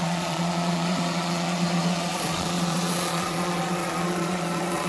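Aerigon heavy-lift cinema drone hovering, its propellers and motors giving a steady hum with several held tones.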